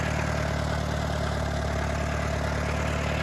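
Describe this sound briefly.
1956 Allis-Chalmers Model B tractor's four-cylinder engine running at low speed. The engine note shifts a few times as the tractor is moved.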